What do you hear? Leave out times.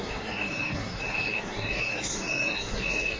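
Birds calling and chirping, including a run of evenly spaced whistled notes and later a quick series of notes, over steady outdoor noise.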